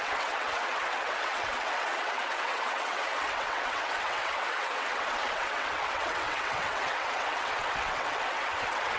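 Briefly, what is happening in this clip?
Steady rushing of a shallow creek running over rocks.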